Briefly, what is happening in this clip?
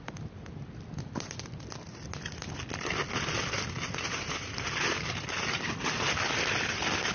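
Aluminium foil crinkling and crumpling as it is handled and folded by hand. It starts faint.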